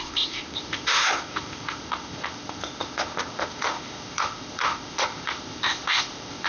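Budgerigar pecking and nibbling at the metal tip of a black tube: irregular sharp beak clicks and taps, a couple a second, with a short scratchy rasp about half a second in.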